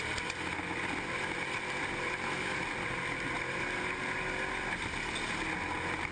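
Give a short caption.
Pro Stock dirt-track stock car's engine running on track, heard from a camera mounted on the car, its pitch rising and falling slowly in places.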